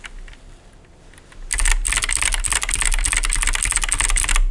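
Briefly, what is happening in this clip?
Typing on a Tesoro Excalibur SE Spectrum keyboard with clicky, tactile Gateron-made optical blue switches.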